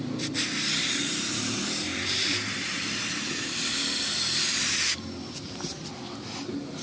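Aerosol can of Motul C1 chain cleaner spraying onto a motorcycle chain: a long hiss starting about half a second in, a break of about two seconds, then a second hiss near the end.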